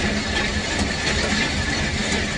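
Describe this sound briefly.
A steady low drone like an engine running, with scattered light clicks from work at the switchgear cabinet.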